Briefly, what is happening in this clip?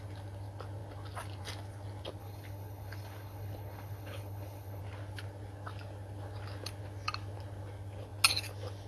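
Someone eating instant noodles with a fork: chewing, with many small clicks, over a steady low hum.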